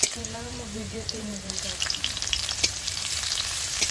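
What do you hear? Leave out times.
Hot mustard oil sizzling and crackling in an iron wok as tempering spices and sliced onions fry and are stirred with a spatula.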